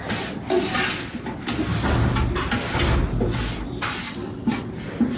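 Milk dribbling from a tilted aluminium milk can into a plastic bucket, faint, with a few light knocks from handling the can and bucket.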